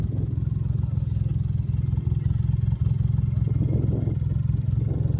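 Polaris side-by-side buggy's engine idling steadily, a dense low pulsing from close by.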